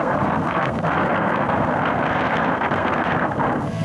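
Wind buffeting the microphone: a steady, loud rushing noise with irregular gusty surges.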